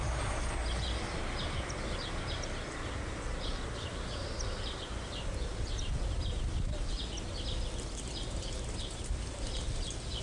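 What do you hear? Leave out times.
Spotted flycatcher nestlings begging: a rapid, continuous run of short, thin, high chips over a low rumble.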